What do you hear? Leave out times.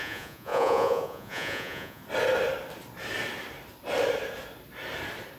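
A man breathing hard, catching his breath after a burst of exercise.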